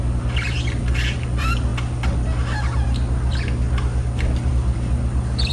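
Budgerigars chattering: a string of short, squawky chirps and warbles, with a sharper, higher call near the end, over a steady low hum.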